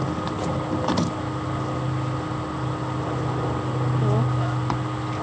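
A steady low machine hum, with two light knocks, one about half a second in and one about four and a half seconds in, and faint voices in the background.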